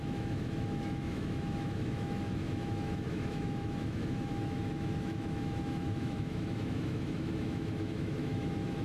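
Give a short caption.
Cabin noise of a Boeing 777-300ER in flight, its twin GE90-115B engines and the rushing airflow making a loud, steady deep roar.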